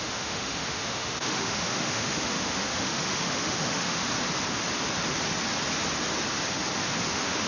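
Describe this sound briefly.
Rushing water of a rocky mountain river.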